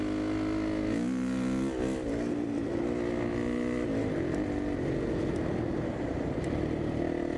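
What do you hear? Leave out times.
Dirt bike engine running hard at road speed, its pitch climbing and dropping several times as the rider works the throttle and shifts gears.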